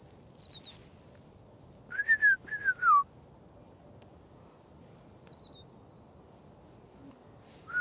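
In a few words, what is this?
whistling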